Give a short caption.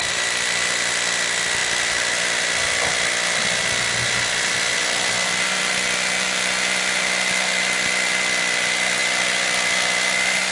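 Corded hammer drill boring a hole into granite with a 3/8-inch bit, running steadily with a high motor whine.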